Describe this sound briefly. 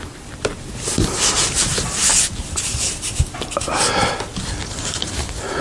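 Pencil marking out a sheet of EVA foam in short scratchy strokes.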